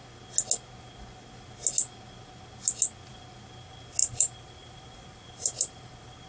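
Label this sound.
computer mouse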